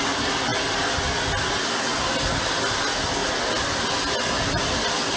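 Steady rushing machine noise with a faint high whine and a few faint clicks.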